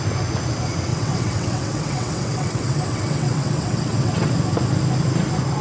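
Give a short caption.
Steady outdoor chorus of insects, a continuous high-pitched shrill drone.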